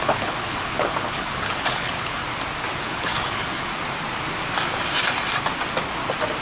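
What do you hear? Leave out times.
A steady, thin, high insect drone, with scattered sharp clicks and light knocks.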